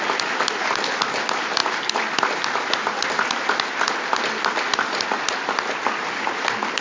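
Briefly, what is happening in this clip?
Audience applauding at length, with one nearby pair of hands standing out as sharp, evenly spaced claps.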